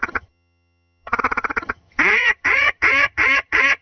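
Hand-blown duck call: quick runs of rapid chuckling clucks, then a series of five loud, drawn-out quacks, each falling in pitch, the hail and greeting calls used to turn passing ducks toward the decoys.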